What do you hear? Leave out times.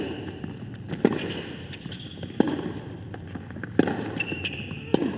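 A tennis rally on a hard court.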